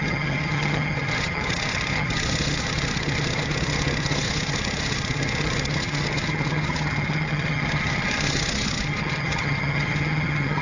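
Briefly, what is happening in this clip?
Royal Enfield motorcycle running steadily at road speed, its engine note under a constant rush of wind and road noise.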